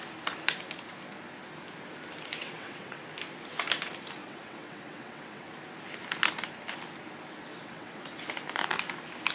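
Glossy catalog pages being turned and handled: short crinkling, rustling bursts of paper, about half a dozen, separated by quiet gaps.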